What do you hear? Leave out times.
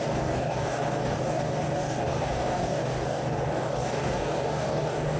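Steady low mechanical hum of a cruise ship under way, with an even rushing of wind and water over it.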